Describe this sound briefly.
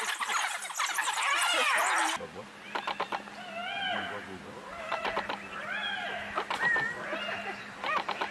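African wild dogs giving high, bird-like twittering calls that rise and fall in pitch.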